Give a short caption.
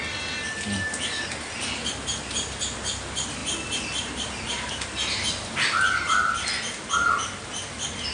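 Steady rain falling.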